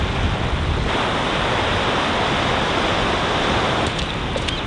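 Ocean surf washing over the shallows: a steady rushing of small breaking waves, swelling from about a second in and easing again near the end.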